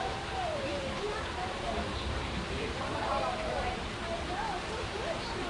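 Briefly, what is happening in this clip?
Indistinct chatter of children and adults, with no clear words, over the steady rush of a rock waterfall pouring into a swimming pool. A faint steady hum sits underneath.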